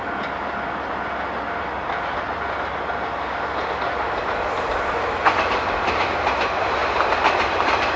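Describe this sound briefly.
Steam-hauled passenger train running past on jointed track.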